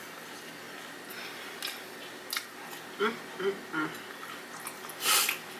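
Close-miked mouth sounds of a person finishing a last mouthful of Hot Cheeto fried pickle: soft chewing with wet clicks and smacks from about one and a half seconds in, three short low hums in the middle, and a breathy rush about five seconds in.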